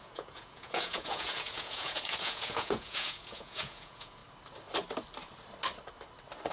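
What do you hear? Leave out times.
Bowman baseball cards and their pack wrappers being handled: irregular clicks, snaps and rustles.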